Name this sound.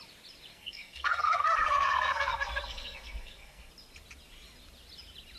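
turkey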